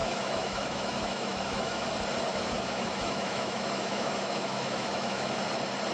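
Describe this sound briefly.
Electric mini food chopper switching on abruptly and running steadily, its motor humming and its blades whirring through a liquid marinade of soy sauce, vinegar, garlic, onion, ginger and lemongrass.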